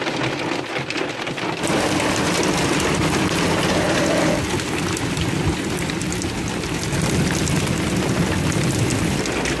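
Hail pelting a car's roof and windshield, heard from inside the car: a dense patter of small hits over a steady hiss, louder from about one and a half seconds in until about four and a half seconds in.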